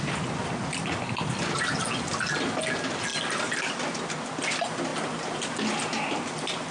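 Rain dripping steadily outside, heard as a faint patter of scattered drips. Partway through, makgeolli is poured from a bottle into a ceramic bowl.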